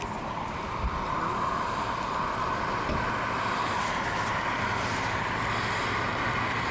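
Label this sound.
road traffic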